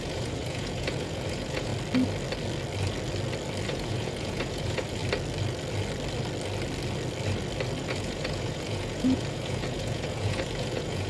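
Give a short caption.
Elite Real Turbo Muin B+ bike trainer running under a pedalling rider.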